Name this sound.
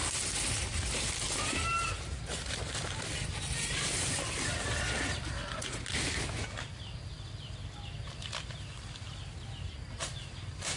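lemongrass cutting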